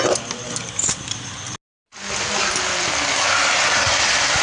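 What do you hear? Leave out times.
A metal spoon scraping and clinking against a wok as goat meat is stirred, over a low sizzle. After a brief cut there is a steady sizzle of frying.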